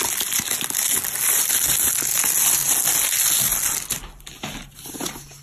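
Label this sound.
shrink wrap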